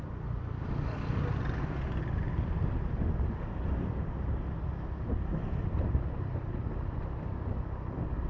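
Wind buffeting the microphone over the steady engine and road noise of a vehicle travelling along a road.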